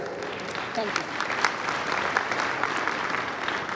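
Audience applauding: many hands clapping in a steady patter that begins to ease off near the end.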